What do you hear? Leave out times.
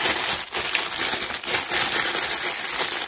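Thin clear plastic packaging bag crinkling and crackling continuously as hands handle it and pick at it, trying to get it open.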